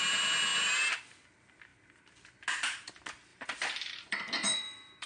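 Cordless Milwaukee M18 Fuel 1/2-inch impact wrench hammering a lug nut down onto a wheel-stud installer, pulling a new extended wheel stud into the hub. It stops about half a second in and is followed by a few metallic clicks and clinks of the tool being handled.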